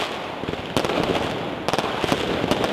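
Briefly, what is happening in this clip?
Fireworks display firing continuously: a dense volley of launches, bangs and crackling bursts.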